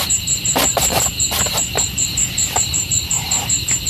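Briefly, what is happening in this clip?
Night-time insect chorus: crickets chirping in a steady, rapid pulsing rhythm over a continuous high drone.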